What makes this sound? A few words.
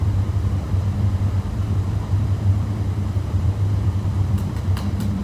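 laptop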